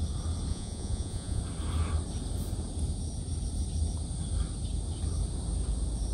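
Insects chirping: a steady high drone with faint short chirps repeating over it, above a low steady rumble.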